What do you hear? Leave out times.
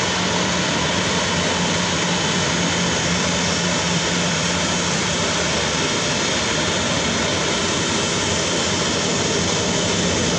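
Boeing 737-800's CFM56-7B turbofan engines running at taxi power, a loud steady jet whine and rush as the airliner taxis.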